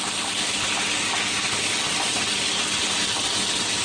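Pieces of grouper steadily sizzling in hot olive oil with garlic in a frying pan, with a few light taps of a spatula as the fish is turned.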